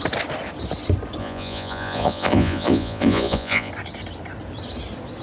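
Birds chirping faintly in the background, with a quick run of four or five sharp knocks a little over two seconds in.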